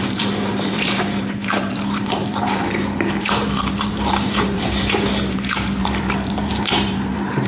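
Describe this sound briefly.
Close-miked biting and chewing of a burger with a crunchy Flamin' Hot Cheetos-crusted patty.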